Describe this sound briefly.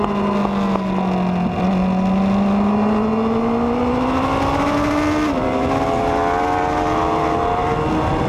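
Onboard sound of a 2014 Honda CBR1000RR SP's inline-four engine at racing speed under heavy wind noise.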